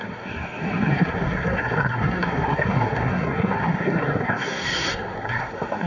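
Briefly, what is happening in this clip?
Scuba diver breathing underwater through a regulator.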